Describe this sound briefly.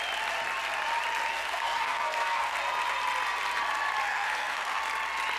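Steady applause from an audience, with voices faintly through it.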